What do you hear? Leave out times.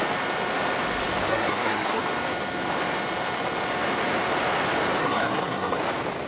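Wind rushing over the on-board microphone of an EasyStar FPV model plane.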